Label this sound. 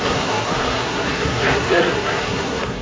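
wind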